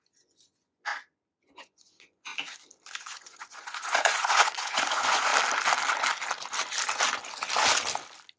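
White wrapping of a LOL Surprise Fluffy Pets ball crinkling and tearing as it is peeled off by hand: a few brief rustles at first, then continuous crinkling from about three and a half seconds in until shortly before the end.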